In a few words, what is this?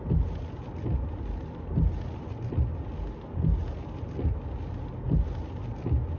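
car engine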